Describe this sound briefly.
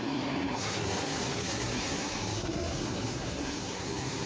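Sea surf breaking and washing around rocks at the shoreline, a steady rushing wash, with wind rumbling on the microphone.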